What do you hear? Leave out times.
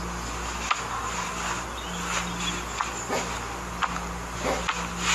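Soundtrack ambience: a steady low hum and faint hiss, broken by about six sharp clicks at irregular intervals.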